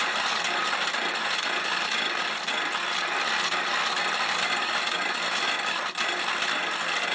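Hand-cranked geared bench grinder spinning fast, its gears whirring, as the end of a metal bar is held against the abrasive wheel and ground to a sharp edge. A loud, steady grind with one brief dip about six seconds in.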